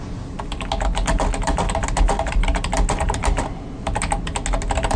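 Typing on a computer keyboard: quick runs of key clicks with a brief pause a little past halfway.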